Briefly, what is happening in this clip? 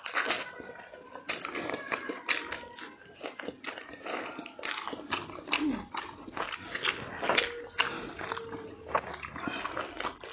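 A person eating close to the microphone: biting and chewing food, with a dense run of small irregular clicks and smacks.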